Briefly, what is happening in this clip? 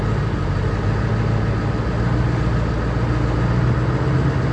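Pickup truck engine running at low speed, heard from inside the cab as the truck drives slowly along a dirt track.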